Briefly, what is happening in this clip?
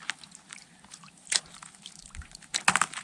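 Rubber boots walking away across wet, thin lake ice, squishing in the surface water.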